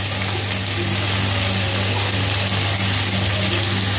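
Spiced potato cubes frying in oil in a kadai: a steady, soft crackling sizzle as a perforated metal spoon stirs through them, with a low steady hum underneath.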